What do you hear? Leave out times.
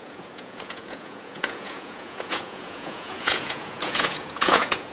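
Scattered plastic clicks and knocks from a hand working inside the open cartridge bay of an HP LaserJet P1102 laser printer.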